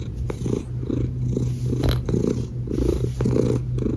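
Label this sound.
cat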